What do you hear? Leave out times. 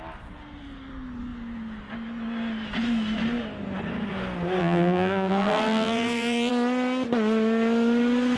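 Honda Civic Type R R3 rally car's four-cylinder engine at full throttle, its pitch climbing through each gear and dropping sharply at several quick upshifts.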